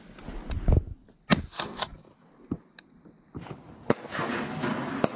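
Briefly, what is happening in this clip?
Shotguns firing across the marsh at the waterfowl opener: a string of sharp shots at irregular intervals, some close and loud and many fainter and more distant.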